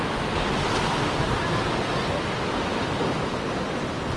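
Sea surf washing and breaking against rocks, a steady rushing noise.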